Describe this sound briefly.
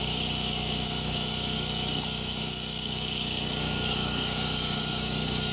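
Small engine running steadily at a constant speed, an even hum that does not change.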